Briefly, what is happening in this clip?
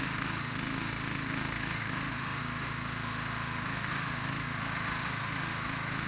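Ruris DAC 7000 ACC2 motor hoe (rotary tiller) engine running steadily under load as its tines churn through garden soil.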